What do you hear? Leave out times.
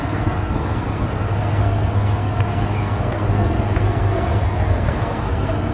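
Cars and trucks driving on a nearby road: a steady low traffic rumble.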